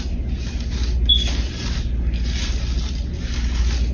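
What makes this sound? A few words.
hairbrush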